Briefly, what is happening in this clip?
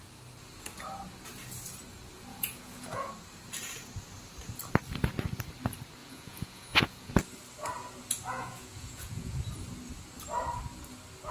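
Close-up eating sounds from ripe apple mango slices: wet chewing, lip smacks and finger sucking in short irregular bursts.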